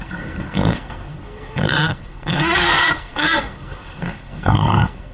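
Domestic pig grunting: a run of about six separate grunts and calls, the longest in the middle and a loud short one near the end.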